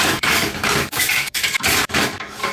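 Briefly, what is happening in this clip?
Plastic baby-bottle tops and lids clattering as they are set one after another into a metal wire basket: a run of irregular knocks and rattles.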